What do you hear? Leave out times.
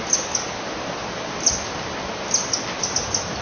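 Mountainside nature ambience.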